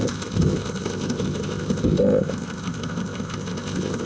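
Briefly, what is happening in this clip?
Moki S-180 five-cylinder radial gas engine of a large RC La-7 warbird model, running steadily at low throttle.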